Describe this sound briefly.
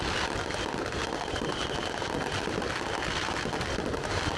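Aerial fireworks display: shells bursting in quick succession, a dense run of booms and crackle with no let-up.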